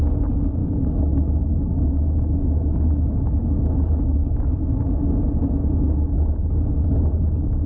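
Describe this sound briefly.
Steady wind rumble on an action camera's microphone while riding a road bike, with a band of road and tyre noise above it.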